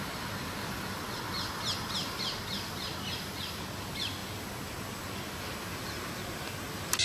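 Street ambience with a steady low traffic rumble, and a bird giving a quick run of about ten short high chirps, roughly four a second, between about one and a half and four seconds in. Shortly before the end a sudden brighter sound cuts in and starts to fade.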